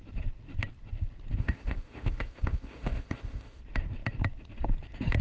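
Footsteps on a hard pier deck, sharp irregular steps about two a second, over a low rumble of wind on the microphone.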